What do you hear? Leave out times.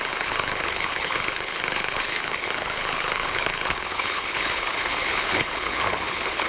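VEX competition robot's electric motors and geared mechanism running steadily right next to the microphone, with a few sharp knocks.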